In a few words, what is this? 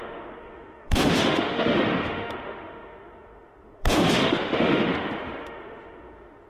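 rifle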